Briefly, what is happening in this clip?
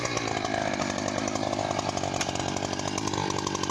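Echo CS-590 Timber Wolf two-stroke chainsaw cutting logs.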